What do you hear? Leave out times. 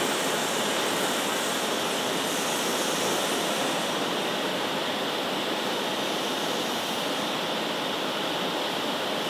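Steady running noise of a Bargstedt TLF 411 panel storage gantry traveling on its overhead rails.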